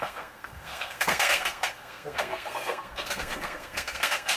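Apple MagSafe charger being handled: its cable rustling and the plastic power adapter clicking and knocking in the hands, in a run of short clicks.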